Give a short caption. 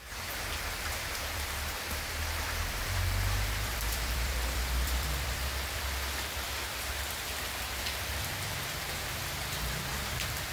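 Heavy rain pelting a paved yard and puddles: a dense, steady hiss of drops.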